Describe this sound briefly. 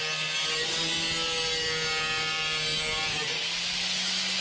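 DeWalt angle grinder with a thin cut-off wheel cutting through a sheet of 6061 aluminum. It makes a steady motor whine under a loud cutting hiss, and the pitch wavers slightly as the wheel is fed along the line.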